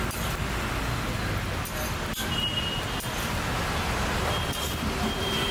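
Steady low rumble of road traffic, with a few sharp clicks and scrapes of a metal spatula on a flat iron dosa griddle.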